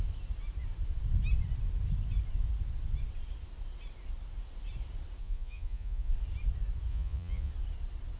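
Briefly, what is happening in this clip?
An insect trilling on one high, even, pulsing note.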